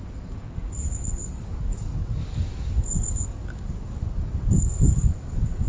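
Outdoor ambience picked up by a phone microphone: a low rumble with three or four short, high, thin chirps about a second or two apart.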